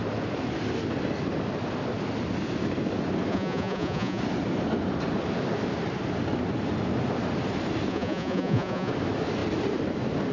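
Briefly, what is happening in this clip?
BNSF double-stack intermodal container train rolling past at speed close by: a steady rumble of wheels on rail and the well cars rushing past.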